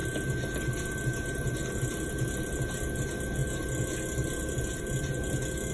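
Electric pottery wheel motor running steadily, turned down from full speed for opening the clay: a low, even hum with a thin, steady high whine.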